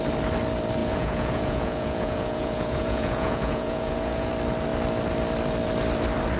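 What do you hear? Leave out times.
Single-cylinder 49cc four-stroke engine of a BikeBerry motorized bicycle running at a steady cruising speed, holding one pitch.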